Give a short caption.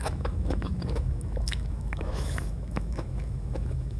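Close-miked eating sounds: a person chewing and biting food.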